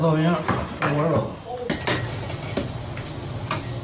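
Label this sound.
frying food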